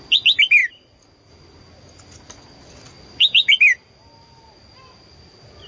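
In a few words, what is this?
bulbul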